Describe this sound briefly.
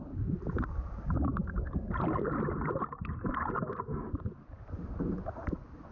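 Muffled rushing and gurgling of river water heard through an action camera's waterproof housing held underwater.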